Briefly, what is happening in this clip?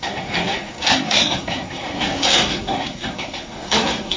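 Hands rummaging among small hard nail-stamping tools and containers.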